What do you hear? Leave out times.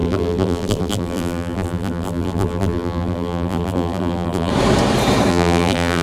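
Car engine running and road noise heard from inside the cabin.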